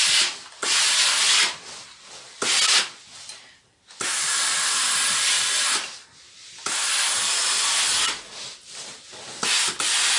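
Steam iron releasing shots of steam while pressed over a towel: about six steady hisses, each lasting up to two seconds, starting and cutting off abruptly.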